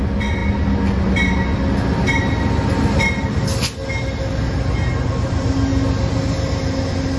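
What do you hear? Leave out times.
Amtrak passenger train led by a GE P42DC diesel locomotive pulling into a station and rolling past.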